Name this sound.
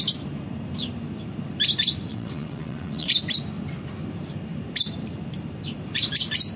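lovebird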